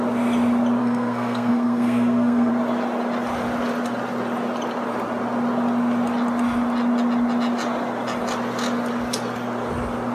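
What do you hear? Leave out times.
Electric rotary carpet-cleaning floor machine running across carpet.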